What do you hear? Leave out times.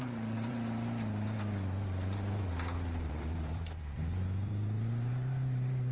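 Off-road rally 4x4's engine revving under load as it climbs a dirt slope, its pitch sagging and rising with the throttle.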